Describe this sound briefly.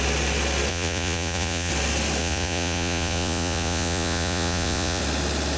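Small farm tractor's engine running steadily, heard from a distance, as it drags an implement through a flooded rice paddy.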